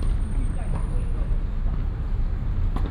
Qingnian Park, Taipei City - in the Tennis driving range
in the Park, in the Tennis driving range, traffic sound